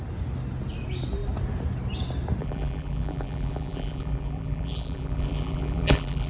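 A single sharp shot from a .25-calibre EDgun Leshiy 2 PCP air rifle near the end, over small birds chirping and a steady low hum.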